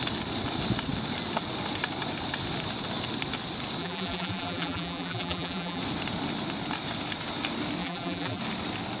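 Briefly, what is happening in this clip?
A large bonfire of wooden furniture and scrap burning: a steady hiss of flame with frequent sharp crackles and pops throughout.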